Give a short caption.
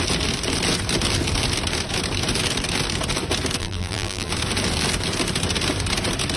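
Heavy, pounding rain drumming on a car's roof and windscreen, heard from inside the car: a dense, steady downpour with a patter of individual drops.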